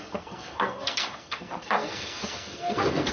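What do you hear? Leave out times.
A flock of chickens clucking and calling as they come into the coop to roost, with short warbling calls throughout.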